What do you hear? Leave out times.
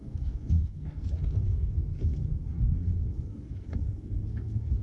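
Wind buffeting the microphone in an uneven low rumble on an open boat, with scattered knocks and taps on the deck while a hooked fish is handled.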